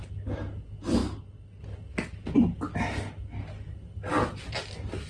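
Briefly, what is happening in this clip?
A man breathing hard after a bodyweight planche set.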